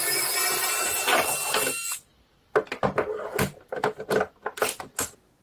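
Small electric precision screwdriver whirring, its pitch wavering under load as it backs out a screw in a plastic housing, stopping about two seconds in. Then a run of light clicks and taps against the plastic.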